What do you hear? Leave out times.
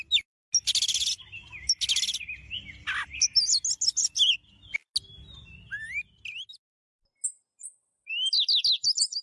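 Songbirds singing.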